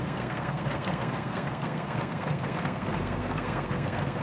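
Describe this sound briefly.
Steady rain, a dense patter of drops on hard surfaces.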